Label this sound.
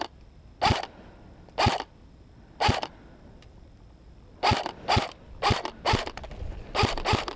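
airsoft gun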